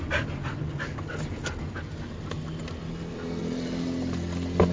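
Husky panting inside a moving car, over the steady low rumble of the car's engine and road noise, with one sharp click near the end.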